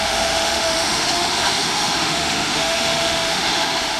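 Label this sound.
tractor engine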